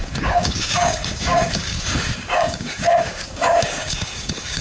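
A dog barking repeatedly, about six short barks in a quick series, over scattered clicks and rustling.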